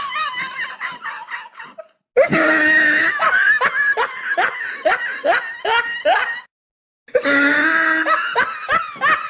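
High-pitched laughter played on a loop: each round opens with a held high cry and breaks into a quick run of short 'ha-ha' bursts, then cuts off and starts again every three to four seconds.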